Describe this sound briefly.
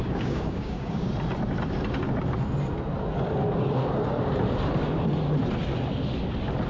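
Mack Rides extended wild mouse coaster car running along its steel track: a steady, loud rumble and clatter of the wheels, with rushing air on the rider-mounted microphone.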